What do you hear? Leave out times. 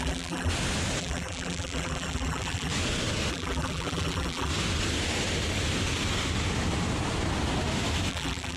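Steady, loud rush of a waterfall's falling water.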